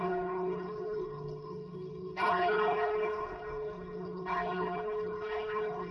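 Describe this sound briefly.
Swinging church bells, a peal of four tuned D3, D♯3, F3 and G3, ringing together.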